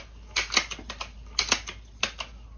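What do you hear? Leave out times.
Pump lever of a Seneca Dragonfly MK2 .22 multi-pump pneumatic air rifle being worked, stroke after stroke.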